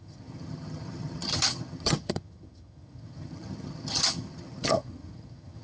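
Sharp plastic clicks and clacks of a Nerf Z-Strike Sidestrike blaster's priming mechanism being worked: a quick pair under one and a half seconds in, the loudest clack just after, then two more clicks about three and a half and four and a half seconds in.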